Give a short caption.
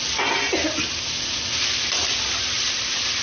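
A slotted steel spatula scrapes and knocks against a kadhai in irregular strokes as grated potato is stirred into frying fenugreek leaves and onion, over a steady sizzle from the pan.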